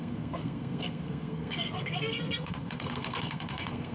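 A makeup brush tapping powder onto the face, heard as a quick run of about ten light clicks near the three-second mark, over a faint low room hum.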